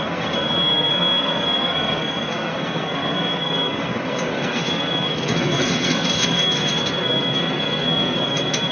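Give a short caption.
Motorhome alarm sounding a steady high-pitched tone over engine and road noise inside the moving motorhome's cab.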